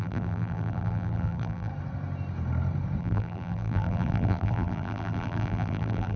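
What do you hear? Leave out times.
Diesel engine of a small Komatsu bulldozer running under working load, rising and easing in a repeating cycle.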